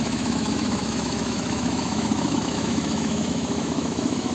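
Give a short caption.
Engine of a small wooden motorboat running steadily under way, with a fast even pulse.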